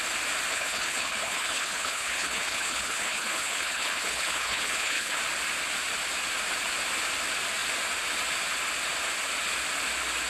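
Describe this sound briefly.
Flowing water rippling and rushing steadily.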